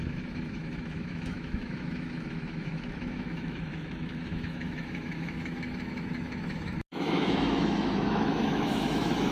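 Diesel engines of a JCB 3DX backhoe loader and a farm tractor running steadily. The sound drops out abruptly about six and a half seconds in and comes back louder.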